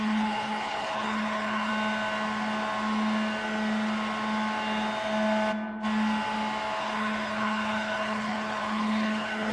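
Ice hockey arena goal horn blowing one long, loud, steady low blast, full of overtones, that dips briefly about five and a half seconds in.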